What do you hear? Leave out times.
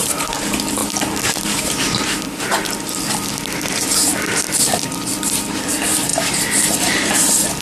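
German shepherd licking and lapping at a frozen ice lolly.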